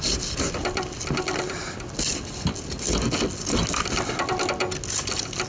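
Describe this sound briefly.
A knife cutting raw pork riblets on a wooden cutting board: irregular knocks and scrapes as the blade strikes and drags across the board, with brief pauses between cuts.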